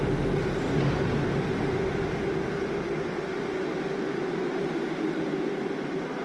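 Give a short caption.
Electric go-kart motor whining at a steady high pitch at racing speed over low road rumble.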